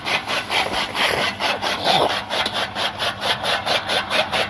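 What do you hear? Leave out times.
Chickens clucking faintly.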